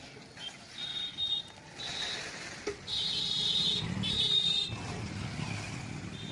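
Roadside street noise with motor vehicles passing, swelling in the middle, and several short bursts of a high-pitched sound over it.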